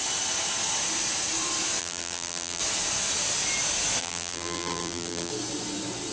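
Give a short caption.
Bandsaw sawmill blade running through a silver maple log: a steady, loud hiss of the blade cutting wood over the machine's running noise.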